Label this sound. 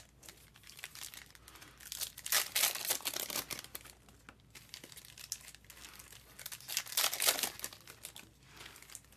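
card pack wrapper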